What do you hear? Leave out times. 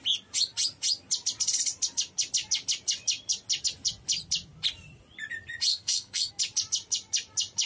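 Caged cucak cungkok leafbird singing hard (gacor).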